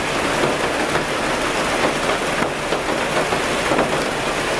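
Heavy rain falling steadily on a greenhouse's double-wall corrugated polycarbonate roof panels, heard from inside the greenhouse.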